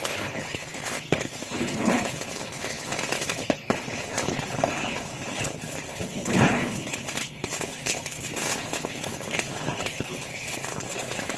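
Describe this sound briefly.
Stick-electrode arc from an inverter welder crackling and spitting steadily as it burns through steel rebar to cut it, with sharp pops scattered throughout.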